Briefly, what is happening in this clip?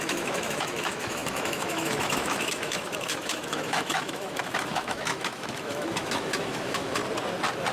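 Crowd chatter in a large hall.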